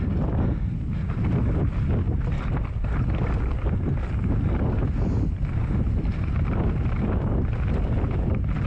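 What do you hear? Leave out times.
Mountain bike ridden fast down a rough dirt trail: wind rushing over the camera microphone over the rolling of the tyres, with a steady stream of knocks and rattles as the bike hits roots and rocks.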